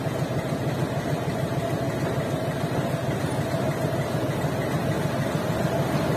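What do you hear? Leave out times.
WAS5 electric locomotive running as it shunts a rake of coaches.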